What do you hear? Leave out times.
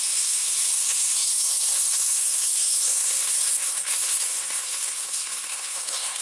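Hissing road and wind noise heard from a moving vehicle.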